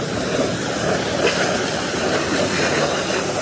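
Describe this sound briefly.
High-pressure washer jet spraying water onto a motorcycle's engine, wheel and the wet ground, a steady rush of spray with no breaks.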